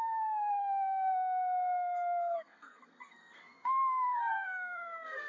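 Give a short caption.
A puppy howling: two long, high howls that each slide slowly down in pitch.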